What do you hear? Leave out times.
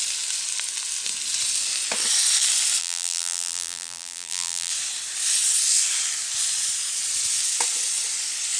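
A thick steak sizzling in hot oil in a frying pan.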